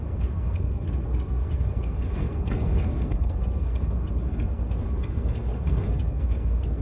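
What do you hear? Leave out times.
Semi truck running on tire chains over a snowy road, heard from inside the cab: a steady low engine and road rumble with faint rapid ticking throughout.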